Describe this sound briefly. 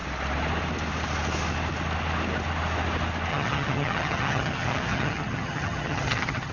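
Railway rotary snowplow at work: a steady, loud low engine drone under the continuous rushing hiss of snow being thrown by the blower. The drone steps in pitch a few times.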